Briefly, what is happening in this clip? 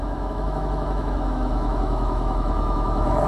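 Exhaust of a Subaru Legacy Spec B's 2.5-litre turbocharged boxer four, fitted with aftermarket downpipe, headers and a resonator delete, idling steadily.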